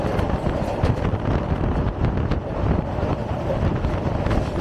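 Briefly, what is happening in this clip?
Passenger train running along the track, a steady rumble of wheels on rails heard from the open carriage doorway.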